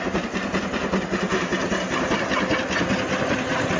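Steam locomotive running with a train, its exhaust chuffing rapidly over a steady low mechanical drone.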